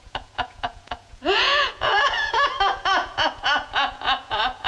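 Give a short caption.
A woman laughing, long and loud, in rapid pulses of "ha-ha-ha".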